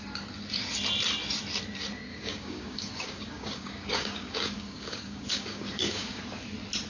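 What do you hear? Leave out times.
Close-miked eating of prawn chow mein noodles: wet chewing and mouth sounds.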